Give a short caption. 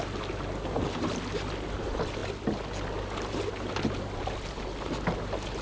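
Dragon boat crew paddling together: paddle blades dipping and pulling through the water with repeated splashes and rushing water, over a steady low rumble of wind on the microphone.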